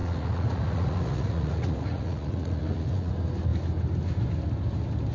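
Scania K113CL coach's rear-mounted diesel engine idling, a steady low rumble heard from inside the passenger cabin.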